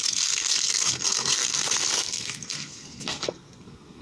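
Foil wrapper of a Topps Match Attax trading-card packet being torn open and crinkled in the hands: a crackly rustle for about two seconds that then dies away.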